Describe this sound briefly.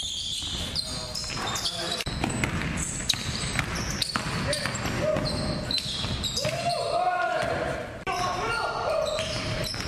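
Live sound of an indoor basketball game: a ball bouncing on the hardwood floor amid players' shouts and voices, echoing in a large gym.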